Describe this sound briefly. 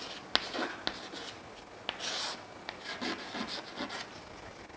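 Chalk writing on a chalkboard: irregular scratches and taps as an equation's letters and symbols are drawn, with short pauses between strokes.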